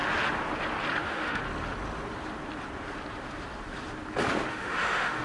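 Steady street and traffic noise with one sudden loud bang about four seconds in: a car crash at an intersection.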